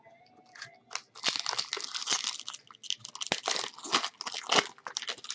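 Foil wrapper of a 2017 Bowman Baseball jumbo pack being torn open and crinkled by hand, a dense crackling that starts about one and a half seconds in.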